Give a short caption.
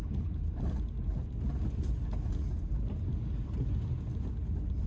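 Car cabin road noise: a steady low rumble of tyres and engine on a rough, potholed unpaved road, with scattered brief knocks and rattles as the car goes over bumps.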